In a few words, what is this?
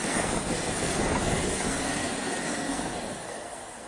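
freight train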